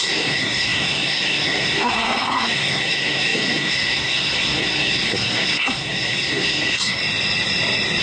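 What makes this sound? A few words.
animal call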